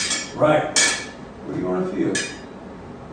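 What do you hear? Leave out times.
Steel smallsword blades clinking and scraping together in about a dozen short, irregular metallic taps, each with a brief ring, as one blade engages the other.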